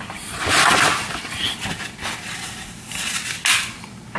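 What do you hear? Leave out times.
Paper napkin rustling as it is wiped across the mouth, and a thin plastic water bottle crinkling as it is held up to drink. A few short crackling rustles.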